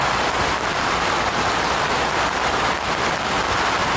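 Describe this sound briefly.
Heavy rain falling steadily in a continuous hiss.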